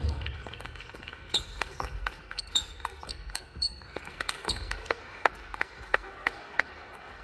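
Fast table tennis rally: the ball is struck by rackets and bounces on the table in a quick series of sharp clicks, several a second. Sports shoes squeak on the wooden gym floor, with a couple of low thuds from footwork.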